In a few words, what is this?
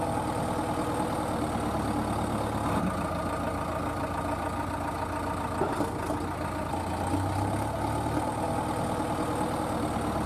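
truck engine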